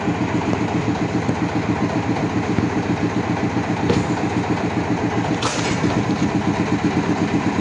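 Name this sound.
engine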